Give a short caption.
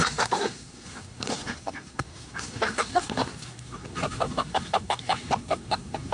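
Domestic hens clucking and squawking as they are chased.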